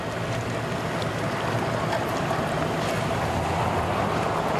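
Outboard motors on bass boats idling in slowly, a steady low hum with a noisy wash over it.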